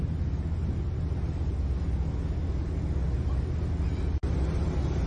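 A boat's engine drones steadily under the rush of its churning wake, with wind buffeting the microphone. The sound cuts out for an instant about four seconds in.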